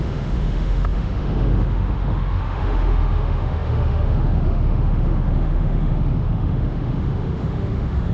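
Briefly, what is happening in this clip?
Motorcycle engine running at low speed while riding slowly through congested traffic, with the steady rumble of surrounding cars and other vehicles.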